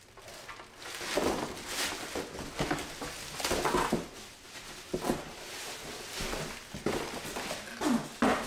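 Plastic wrap crinkling and a large panel scraping and knocking against a cardboard box as it is lifted out. The noise comes in irregular bursts, with the sharpest knock about eight seconds in.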